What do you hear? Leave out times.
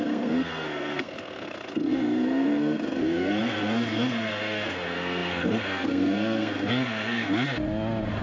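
Dirt bike engine revving up and down as it is ridden along a trail.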